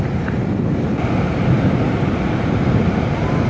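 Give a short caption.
Strong wind buffeting the camera's microphone, a steady low rumble.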